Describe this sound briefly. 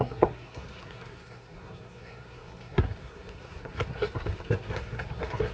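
Wooden spoon stirring thick waffle batter in a plastic tub.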